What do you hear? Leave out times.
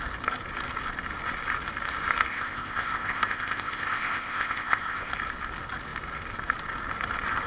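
Mountain bike rolling over a grassy dirt trail.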